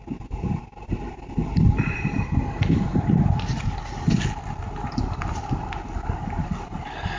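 Wind buffeting the phone's microphone in uneven low thumps and rumbles, over a faint steady tone.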